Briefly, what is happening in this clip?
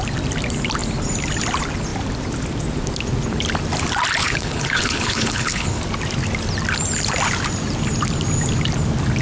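Lake water lapping gently at the shore.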